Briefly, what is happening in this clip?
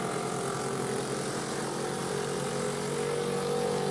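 Grillo G131 walk-behind tractor's 18 hp Vanguard V-twin engine running steadily at work speed, driving a Caravaggi BIO 150 chipper shredder.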